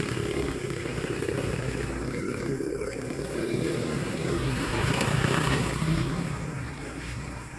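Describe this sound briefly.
Engine and road noise of a moving pickup truck heard from inside its cab.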